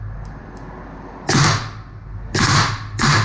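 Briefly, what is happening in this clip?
An LCT V3 airsoft gearbox with a Jefftron Leviathan optical trigger, out of its receiver and test-fired on battery power: about ten sharp single shots.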